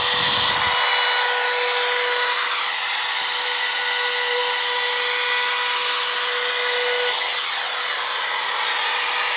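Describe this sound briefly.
Trim router running at a steady high whine while its chamfer bit cuts a small chamfer along the edge of a round timber stool top.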